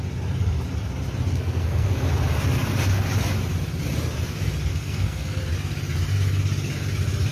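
An engine running steadily nearby, a continuous low hum, with some added higher-pitched noise around two and a half to three and a half seconds in.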